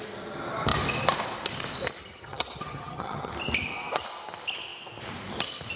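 Badminton rackets striking shuttlecocks in a series of sharp, irregularly spaced hits, with short high squeaks of players' shoes on the court floor.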